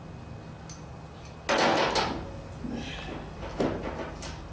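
Metal clattering and clanking as locking pliers and steel parts are handled against a steel tool cart and toolbox. The loudest clatter comes about two seconds in, with smaller ones after it, over a steady low hum.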